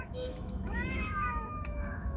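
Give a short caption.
A domestic cat meowing repeatedly: four drawn-out meows.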